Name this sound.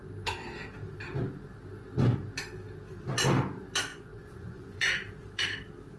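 cutlery on plate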